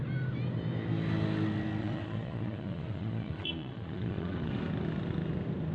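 Steady street traffic: engines of passing cars and motorcycles running, with a short sharp sound about three seconds in and another near the end.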